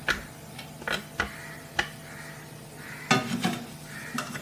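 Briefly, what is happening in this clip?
A spatula scraping and knocking against a nonstick frying pan and a serving plate as fried rice is scooped out and served.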